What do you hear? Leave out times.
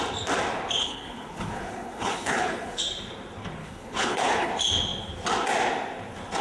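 Squash rally.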